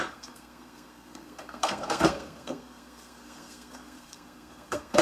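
Plastic dolls and a toy car being handled: a few scattered clicks and knocks, with a cluster about one and a half seconds in and another near the end.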